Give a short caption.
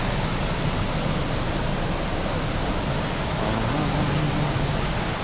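Steady rushing noise, even throughout.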